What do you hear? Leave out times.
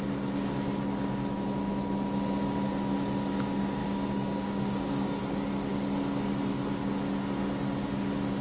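Steady mechanical hum over an even hiss, its pitch unchanging.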